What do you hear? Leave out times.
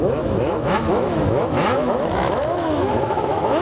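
Several motorcycle engines revving hard at once, their pitch sweeping up and falling back again and again in overlapping waves.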